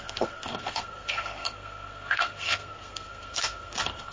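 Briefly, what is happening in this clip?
Small clear plastic screw-top bead jars clicking and tapping against each other as they are handled and set into a storage case: a scattered series of short, sharp clicks.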